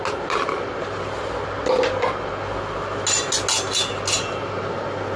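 Metal spoon tapping and scraping young coconut meat out of a plastic cup against the rim of a stainless-steel pot, in scattered single clinks. Then a brighter run of clinks as the spoon is set down in a stainless bowl and a porcelain ladle is picked up, and one more clink near the end as the ladle goes into the pot.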